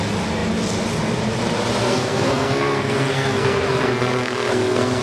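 Engines of a pack of racing pickup trucks, several engine notes droning steadily together under a wash of noise, one of them sliding slightly lower in pitch in the second half.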